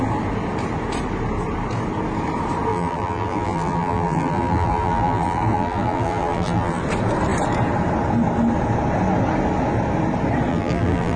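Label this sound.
car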